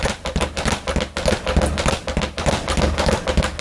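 Speed bag being punched in the linking technique, struck on both sides in a steady rhythm, the bag rebounding off its board in a fast, continuous run of sharp knocks.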